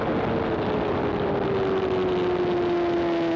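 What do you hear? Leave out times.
Honda CBR600RR inline-four sport-bike engine held at steady high revs.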